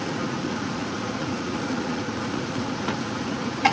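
Steady fan-like hum in a kitchen, with a faint click about three seconds in and a sharper metallic clink just before the end as metal tongs take beef from a bowl.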